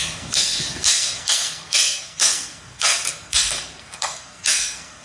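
Knife chopping on a cutting board: about eleven sharp strikes, roughly two a second, spaced a little wider and fainter near the end.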